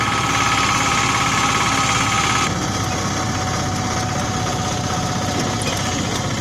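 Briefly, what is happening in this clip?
Engine and road noise heard inside a moving vehicle: a steady rumble with a thin whine that drifts slowly in pitch.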